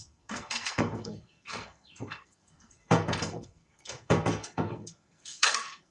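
Shelled groundnuts (peanuts) dropped by hand onto a metal tray, rattling in a series of short, irregular bursts with brief pauses between them.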